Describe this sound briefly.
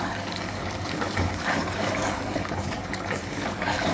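Wooden spatula stirring potato chunks through wet minced-meat masala in an aluminium pot.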